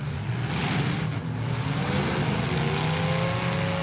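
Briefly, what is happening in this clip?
Demolition-derby cars' engines running and revving hard, several at once, their pitch rising and falling again and again.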